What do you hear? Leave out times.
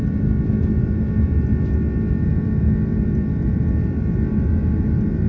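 Airbus A330-300's jet engines running steadily, heard from inside the passenger cabin as a loud, even drone with several steady tones.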